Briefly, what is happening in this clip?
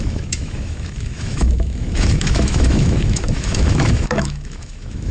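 Mountain bike ridden fast down a dirt trail, heard from a camera mounted on the bike.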